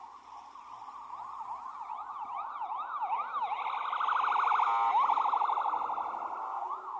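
Emergency vehicle siren sweeping quickly up and down in pitch, switching to a rapid warble in the middle and back again. It grows louder to a peak about four and a half seconds in, then fades.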